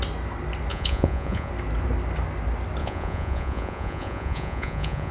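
Scattered soft clicks and taps of people eating and handling food at the table, over a low steady hum.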